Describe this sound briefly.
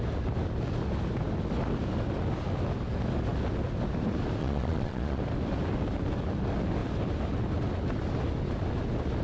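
Steady wind rush on the microphone over road and engine noise from a car being driven.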